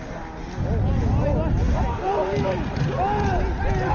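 Several voices shouting and calling out over one another in short rising-and-falling cries, over a steady low rumble. They grow louder about a second in.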